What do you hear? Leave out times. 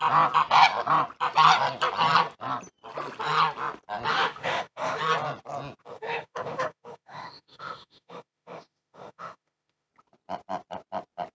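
Flock of white domestic geese honking and cackling, with many short calls overlapping.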